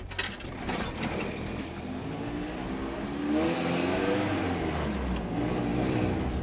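1987 Toyota 4Runner's 22RE four-cylinder engine pulling the truck along, heard from inside the cab; it rises in pitch about two and a half seconds in as the truck accelerates, then levels off. A few light clicks near the start.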